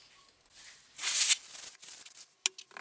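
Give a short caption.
Gloved hands handling an HP laptop's detached display panel.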